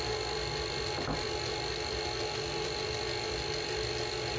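Tilt-head stand mixer motor running with a steady hum as its beater mixes cake batter, with one short knock about a second in.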